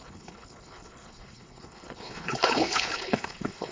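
Water splashing briefly, a little past halfway, as a hooked fish thrashes at the surface near the bank, over crickets chirping in one steady high tone.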